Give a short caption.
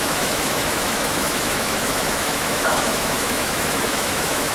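Steady rain falling, an even hiss with a few louder single drops standing out.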